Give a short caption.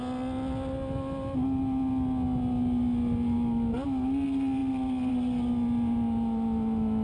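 Motorcycle engine, heard from a handlebar-mounted camera while riding in traffic, with steady wind rush. The revs rise and fall with the throttle, and the pitch drops sharply and climbs again at several quick gear changes.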